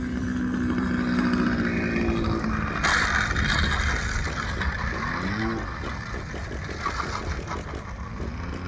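Small engine of a radio-controlled model biplane running at low throttle as it comes in to land, with one sharp knock about two and a half seconds in as it touches down. Around five seconds in, the engine pitch rises and falls briefly as the throttle is blipped while it rolls along the runway.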